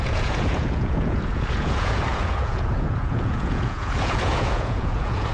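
Strong wind buffeting the microphone: loud, low, gusting noise that swells and eases unevenly, with small waves washing on the rocky shore beneath it.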